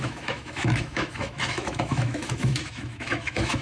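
Cardboard box being handled and opened by hand: an irregular run of clicks, taps and light knocks.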